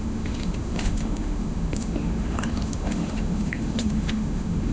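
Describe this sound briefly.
Close-miked chewing of a juicy strawberry: a steady scatter of short, wet mouth clicks.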